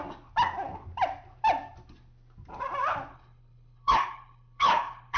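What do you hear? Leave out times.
A schnauzer barking excitedly: a run of about ten loud, unevenly spaced barks, the first one longer.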